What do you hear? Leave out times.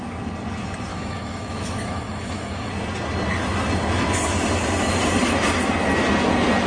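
DFB-class diesel-electric locomotive heading a passenger train, its engine drone growing steadily louder as it approaches and passes close by, with thin high squeals at times.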